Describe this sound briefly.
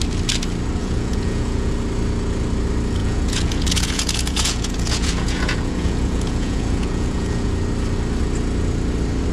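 Steady drone and low hum of boiler-room machinery, overlaid by four short spells of crackling and crinkling as rubberized repair tape is handled and pressed over a leaking pipe.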